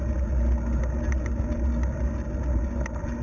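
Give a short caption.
Wind buffeting the microphone of a camera moving along on a bicycle: a loud, unsteady low rumble, with a few light clicks and rattles over it.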